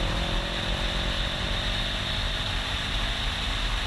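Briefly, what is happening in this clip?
Motorcycle engine heard from a helmet camera while riding, under steady wind rush on the microphone.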